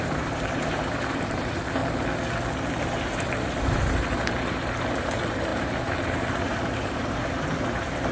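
Pork adobo simmering in a covered frying pan on an electric cooker: a steady bubbling hiss with a low hum underneath.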